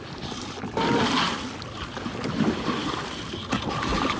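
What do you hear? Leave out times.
Water lapping and sloshing against a small boat's hull.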